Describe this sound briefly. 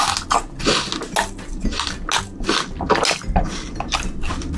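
Raw sugarcane stalk being bitten and chewed close to the microphones: sharp cracks and crunches as the teeth split the hard, fibrous cane.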